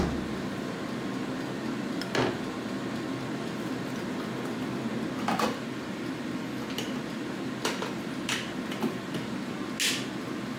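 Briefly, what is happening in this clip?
Scattered knocks and clinks of tableware being handled and set down on a table, about eight in all, the loudest.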